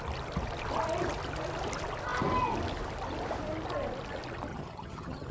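Water flowing steadily along a concrete irrigation channel, with a few short, faint calls over it.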